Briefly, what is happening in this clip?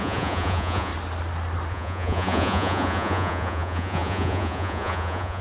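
Small waves washing onto a sandy beach.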